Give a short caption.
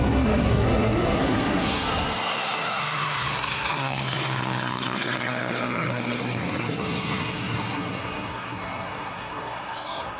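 Propeller aircraft's piston engine.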